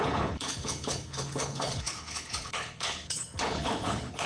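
Repeated metal clanks and knocks as a BC Racing coilover's lower mount is worked onto a 240SX S14's front steering knuckle, with a short lull about three and a half seconds in.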